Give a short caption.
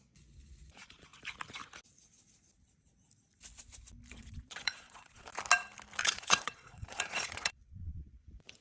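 Glass pot lid, spatula and bowls clinking, knocking and scraping as a seafood boil is served out of a small electric pot. The sounds come as irregular single clicks and clinks, some ringing briefly.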